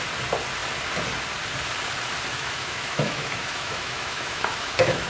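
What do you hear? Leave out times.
Stir-fry vegetables sizzling in a hot frying pan as two wooden utensils stir and toss them.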